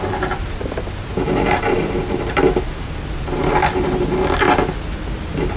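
Fine-tip pen drawing short strokes on paper: faint scratching in about half a dozen brief strokes with pauses between them.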